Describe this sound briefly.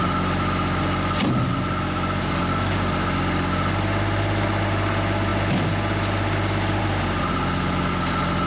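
Komatsu PC50UU mini excavator's diesel engine running steadily under load, with a steady high whine over the engine note, as the machine crawls up truck loading ramps.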